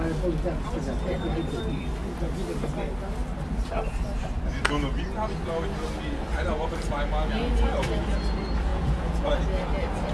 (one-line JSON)
{"description": "Italian guy in front of his shop", "latitude": "53.56", "longitude": "9.96", "altitude": "18", "timezone": "Europe/Berlin"}